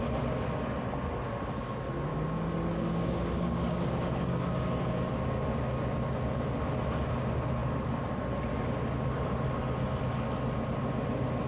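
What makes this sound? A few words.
diesel locomotive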